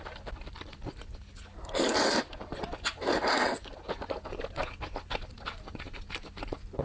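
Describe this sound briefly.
Close-miked mouth sounds of eating spicy, saucy food: wet chewing clicks all the way through.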